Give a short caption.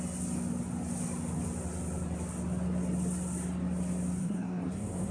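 Vacuum train's suction hose drawing water and muck out of a subway track drain.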